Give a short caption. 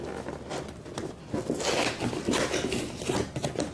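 Cardboard scraping and rubbing as a snug outer sleeve is worked off a cardboard box, with many irregular clicks and taps of fingers and cardboard edges.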